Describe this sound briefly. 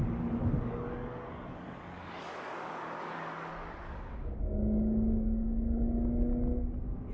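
2009 Corvette ZR1's supercharged 6.2-litre V8 accelerating hard through the gears. The engine note climbs and drops back at each shift, with surges of rushing noise, and the valved exhaust opens above 3,000 rpm.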